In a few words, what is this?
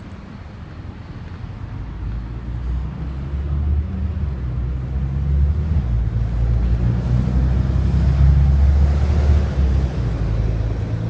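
dog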